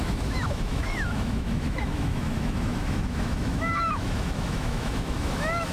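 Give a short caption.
Ocean surf breaking in the shallows and wind buffeting the microphone, a steady rumbling wash.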